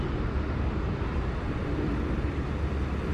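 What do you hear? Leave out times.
MAN Lion's City A22 Euro 6 city bus's diesel engine running as the bus drives slowly and moves off: a steady low drone.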